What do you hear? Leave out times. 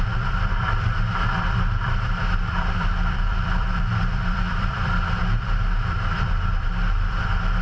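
Ikarus C42 ultralight's 100 hp Rotax 912 four-cylinder engine and propeller running steadily at cruise power in flight, heard from outside the cabin with airflow on the microphone.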